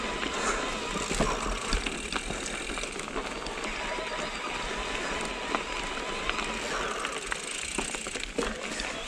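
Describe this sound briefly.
Mountain bike riding over a dirt singletrack: steady tyre noise over dirt and rocks, with the bike rattling and a few sharp knocks.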